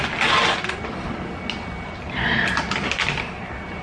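Snack packets and wrappers being handled and rummaged through: crinkling and light clicks in two short spells, each under a second.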